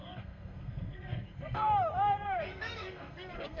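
Voices shouting and calling out across an outdoor soccer field, beginning a little under two seconds in, over a low steady rumble.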